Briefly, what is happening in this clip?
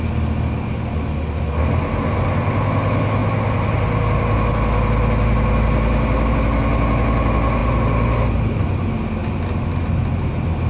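Diesel multiple unit heard from its cab while running through station tracks: steady engine rumble and running noise with a steady whine.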